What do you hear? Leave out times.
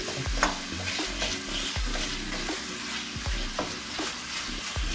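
Wooden spatula stirring and scraping sliced onions around a stainless steel sauté pan, with irregular scrapes and knocks against the metal, while the onions sizzle steadily in hot oil. The spatula is working the browned bits off the bottom of the pan.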